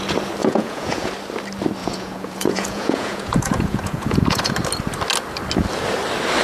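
Scattered clicks and knocks with some rustling, the loudest pair of knocks about half a second in, and irregular low thumps in the second half.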